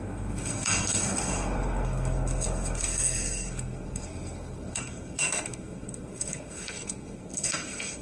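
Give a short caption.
Kitchen knife chopping bell peppers and onion on a stone cutting board.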